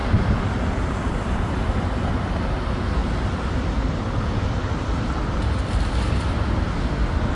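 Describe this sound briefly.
Steady road traffic noise from cars on a wide city street, an even rumble with no single event standing out.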